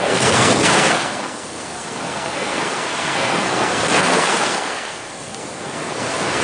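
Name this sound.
ocean waves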